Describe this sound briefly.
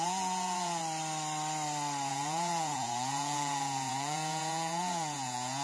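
Chainsaw running under load, cutting through a coconut palm trunk at its base.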